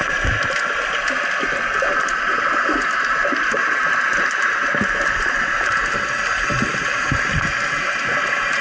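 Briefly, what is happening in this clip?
Underwater sound picked up by a freediver's GoPro.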